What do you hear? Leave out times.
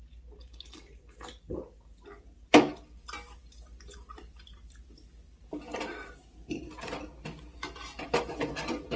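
Soft drinking sounds from a can of soda.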